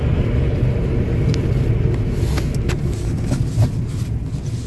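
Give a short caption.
Steady low rumble of a car's road and engine noise, heard from inside the cabin while driving.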